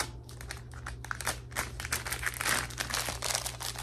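Plastic packaging crinkling as it is handled: a dense run of irregular rustles and crackles.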